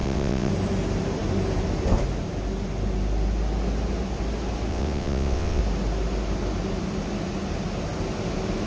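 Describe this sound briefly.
Cabin noise inside a moving Gillig trolley-replica hybrid bus: a steady drivetrain hum over low road rumble.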